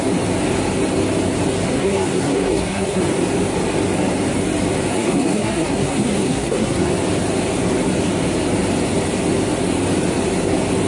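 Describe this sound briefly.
Compact combined rice milling machine running steadily: a continuous, even mechanical hum of its motors and milling sections, with a hiss over the top, as milled rice comes out.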